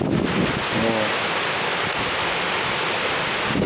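Steady rushing ambient noise, even throughout with no distinct events, with brief low voices near the start and about a second in.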